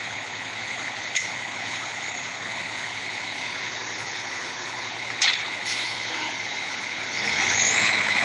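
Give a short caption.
2006 E-One Typhoon fire engine's diesel engine idling.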